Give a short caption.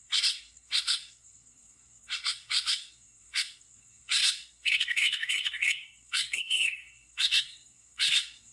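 Sooty-headed bulbul (kutilang) calling.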